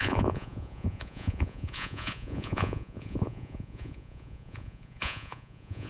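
Remington 870 pump-action shotgun being reassembled by hand: scattered clicks and knocks of the barrel, forend and receiver being handled and fitted together, with a sharp click about five seconds in.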